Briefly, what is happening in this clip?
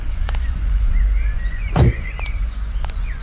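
Low steady rumble of an SUV's engine idling.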